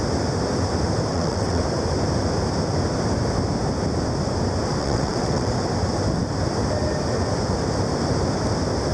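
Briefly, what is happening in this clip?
Water pouring over the stepped sills of Pulteney Weir and churning into whitewater below, a loud, steady rush of falling water.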